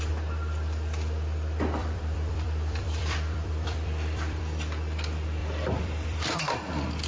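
Clicks of an impact wrench and its socket being handled and fitted onto a 15 mm hub-bearing bolt, then a short burst from the impact wrench about six and a half seconds in, its pitch falling as it stops. A steady low hum runs underneath.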